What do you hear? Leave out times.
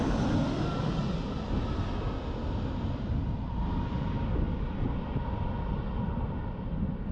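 Airliner passing close by with its engine whine falling in pitch as it goes past.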